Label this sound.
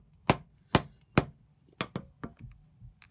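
tapping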